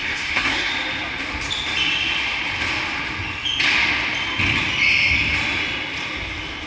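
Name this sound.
squash ball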